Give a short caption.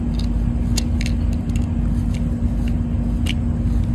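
Small electric blower fan of an airblown inflatable running with a faint steady hum, just plugged in and starting to inflate it. A few light clicks come through.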